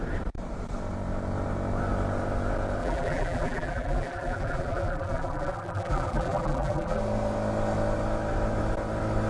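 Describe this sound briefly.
Yamaha MT-15's 155 cc single-cylinder engine running under way, its pitch wandering with the throttle.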